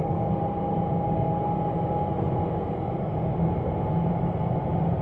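Steady interior running noise of the Batara Kresna diesel railbus under way: a low drone from the engine and wheels on the rails, with a faint whine that fades about two seconds in.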